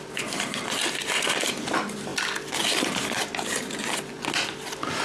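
A paper instruction leaflet crinkling and rustling while a small plastic Kinder Surprise toy is handled, with scattered light clicks of the plastic pieces and one sharper click near the end.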